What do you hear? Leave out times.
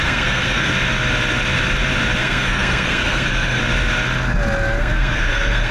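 Yamato 102 two-stroke racing outboard on a 1969 Marchetti hydroplane running under way, its engine note wavering up and down several times, with wind and water noise on the boat.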